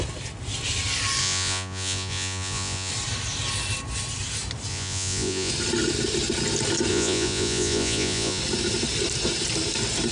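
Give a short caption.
Water poured over a brake drum, splashing off the metal and running into the tub.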